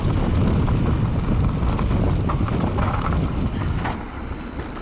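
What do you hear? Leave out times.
Wind rushing over a handlebar-mounted camera microphone, together with a mountain bike's knobby Maxxis tires rolling over a dirt trail and the bike rattling.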